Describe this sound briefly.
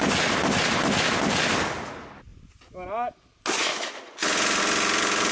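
Gunfire.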